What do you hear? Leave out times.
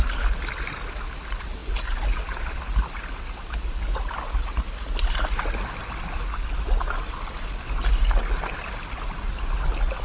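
Kayak paddle strokes in calm river water.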